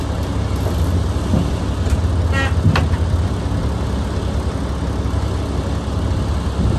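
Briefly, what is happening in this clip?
Diesel engines of a Komatsu PC210 crawler excavator and a bulldozer running steadily, with a few short sharp knocks now and then.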